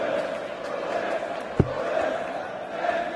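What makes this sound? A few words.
dartboard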